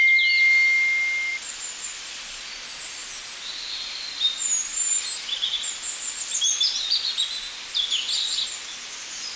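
A single high ringing tone, a ding, dying away over about a second and a half. After it, faint scattered bird chirps run through the rest.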